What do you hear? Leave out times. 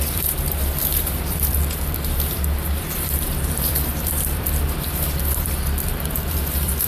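Leopard tortoises biting and tearing sweet potato leaves: scattered small crisp clicks and leafy rustles. Under them runs a steady low hum, which is the loudest sound.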